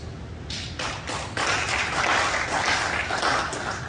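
Audience applauding, starting about a second in, building up and dying away near the end.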